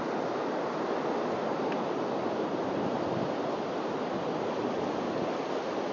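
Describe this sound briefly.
Steady rush of ocean surf breaking on a beach, mixed with wind on the microphone.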